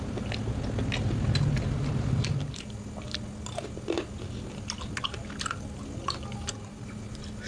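A person chewing food with the mouth closed, close to the microphone, with scattered short wet lip smacks and mouth clicks.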